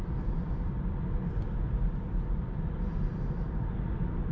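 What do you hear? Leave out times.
Steady road and tyre noise inside the cabin of a Tesla Model 3 as it cruises, a low even rumble with a faint steady whine above it; being electric, the car has no engine note.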